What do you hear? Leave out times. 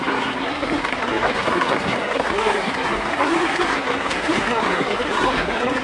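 Small river running fast over rocks and logs in a shallow riffle: a steady rushing and splashing of water.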